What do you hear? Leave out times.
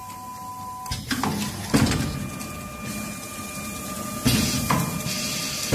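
Wooden ice-cream-spoon bundling machine running.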